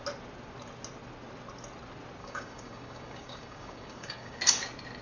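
A person drinking a cold drink in gulps from a large glass mug, with faint liquid and swallowing sounds and small clicks. Two louder short sounds come near the end.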